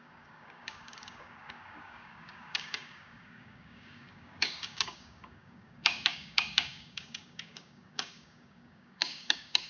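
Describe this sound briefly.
Click-type torque wrench set to 50 tightening connecting-rod nuts: the ratchet head ticks in short runs, and the wrench gives sharp clicks, many in quick pairs, as it reaches its set torque.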